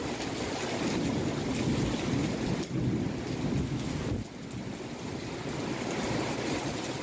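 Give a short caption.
Heavy tropical downpour pouring steadily onto pavement and parked vehicles.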